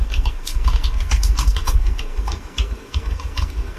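Typing on a computer keyboard: an uneven run of quick key clicks over low keystroke thuds, with a short lull near the end, as a text prompt is entered.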